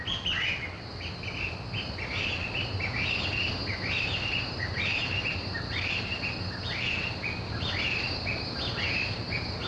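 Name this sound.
magpie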